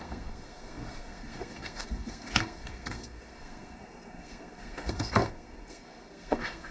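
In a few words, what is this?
knocks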